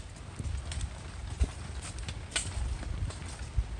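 Hiking boots stepping on a wet, rocky mountain path: uneven sharp clicks and scrapes of soles on stone, about two a second, over a low rumble of wind and handling on a phone microphone.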